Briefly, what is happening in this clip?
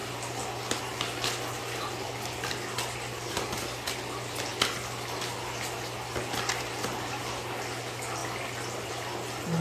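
Oracle cards being shuffled and dealt out by hand onto a straw mat: scattered light clicks and snaps of card stock, with a couple of sharper snaps, over a steady hiss and low hum.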